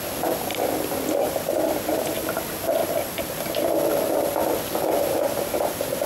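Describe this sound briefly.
A small red ball rolling and bumping over a laminate floor and doormat as a cat pushes it along with its nose and paws, an uneven rumble with a few light taps.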